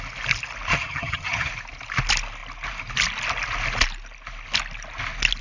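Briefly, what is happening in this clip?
Whitewater rapids rushing around a kayak, with waves breaking over its bow in frequent sharp splashes over a steady low rumble.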